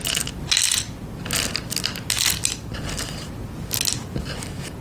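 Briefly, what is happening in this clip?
Dark chocolate discs clattering and rattling onto a wooden cutting board and a kitchen scale, in scattered short bursts with sharp taps and clicks between them.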